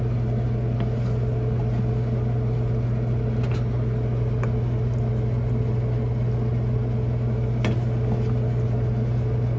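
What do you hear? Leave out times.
Thick taro-stem curry with pork tail sizzling in a nonstick pan while a spatula stirs it, with small scraping clicks.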